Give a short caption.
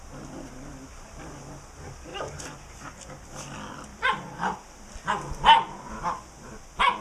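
A mother dog and her puppies play-wrestling.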